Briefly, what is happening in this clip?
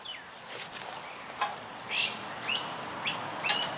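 Pressurised white gas hissing out of an old Coleman camp stove's burner as the fuel valve is opened.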